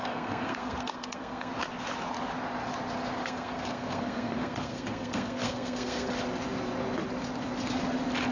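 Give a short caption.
A clear plastic egg pack crackling and clicking as hands open it and handle boiled eggs.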